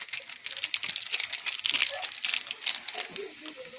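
Plastic Maggi masala sachet crinkling as it is handled and emptied over the pan, a dense run of small crackles that thins out near the end.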